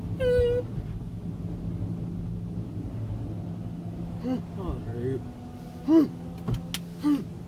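Automatic touchless car-wash spray heard from inside the car: a steady low hum with water sheeting over the windshield. A child's voice rises over it, one held note near the start and several short calls in the second half.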